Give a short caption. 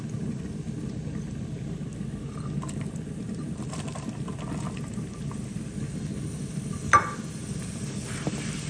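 A pot of dal boiling steadily, bubbling, with scattered sharp metal clinks against the steel pot.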